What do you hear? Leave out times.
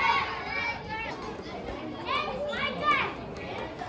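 Many children's voices shouting and calling over one another.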